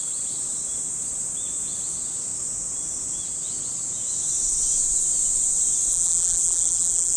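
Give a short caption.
Evening insect chorus: a steady, high-pitched shrill of insects.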